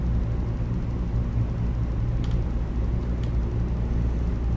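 Steady low mechanical hum of room background noise, with two short faint clicks near the middle.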